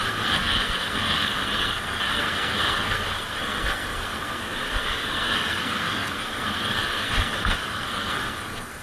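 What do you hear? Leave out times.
Wind rushing over a helmet camera and mountain bike tyres rolling on a dry dirt trail, with a few small knocks from bumps.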